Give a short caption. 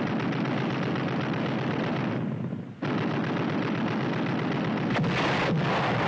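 A 20-millimeter deck gun fires rapid automatic bursts.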